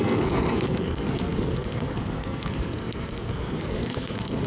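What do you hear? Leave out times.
Small freshly lit campfire of twigs and birch-bark kindling burning.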